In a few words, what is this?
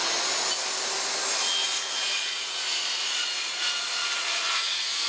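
circular saw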